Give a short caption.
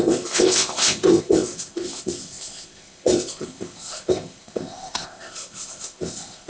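Dry-erase marker squeaking and scratching on a whiteboard in many short, faint strokes as words are written, with brief pauses between clusters.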